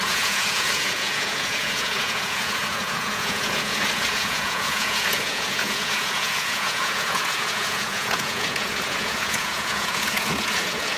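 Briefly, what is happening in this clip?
Peg Perego Gaucho 24-volt ride-on toy jeep driving donuts on asphalt: its hard plastic wheels rumble and scrape over the road in a steady rattling roar, with a low whine from its electric drive beneath and a few light clicks.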